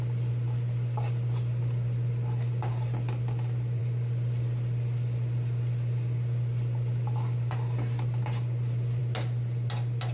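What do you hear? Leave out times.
A metal spoon stirring and scraping dried anchovies around a nonstick frying pan.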